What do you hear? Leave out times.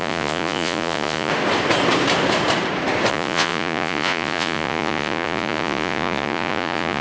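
R142A subway train pulling out of the station and passing close by, its wheels clicking quickly over the rail joints.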